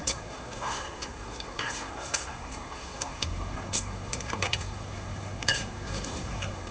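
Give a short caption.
Metal spoons clinking and scraping against ceramic soup bowls while eating, in sharp, irregular clicks through the whole stretch.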